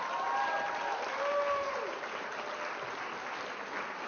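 Crowd applause with a few cheers in the first two seconds, fading slightly.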